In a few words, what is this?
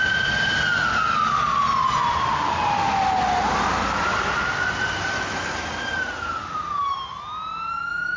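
fire truck siren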